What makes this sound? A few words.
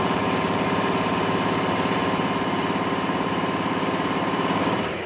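milling machine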